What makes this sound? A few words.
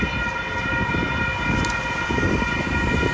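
crossing bell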